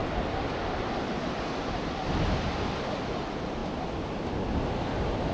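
Ocean surf breaking and washing up the sand in a steady wash, with wind rumbling on the microphone.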